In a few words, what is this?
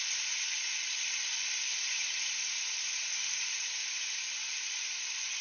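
hiss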